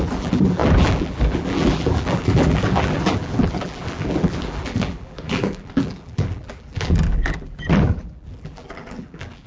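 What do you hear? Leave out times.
Soldiers' boots scuffling on a hard floor as bodies are carried and dragged in, with many heavy thuds.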